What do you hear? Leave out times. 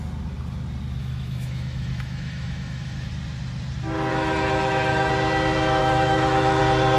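Railroad grade-crossing bells ringing steadily while a CSX freight's diesel locomotive sounds two long chord blasts on its horn.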